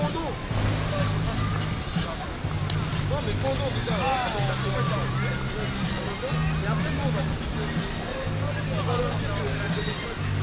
paris, rue brisemiche, hip hop and skater place
some hip hop dancer in front of a ghetto blaster disco machine. a single drunken skater crossing the place. In the background the fountain and a watching crowd.
international cityscapes - social ambiences and topographic field recordings